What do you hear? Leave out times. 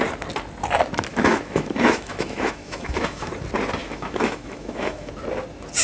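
Close-up chewing of a cake rusk, a soft, dry toasted snack: a run of irregular soft crunches and mouth sounds.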